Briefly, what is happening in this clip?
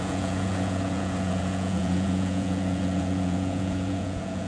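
Kubota DC70 Plus rice combine harvester's diesel engine running steadily as it harvests.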